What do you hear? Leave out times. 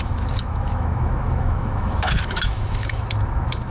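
Irregular metallic clicks and clinks of a pipe wrench gripping and turning a threaded fitting on a gas meter's steel piping, over a steady low rumble.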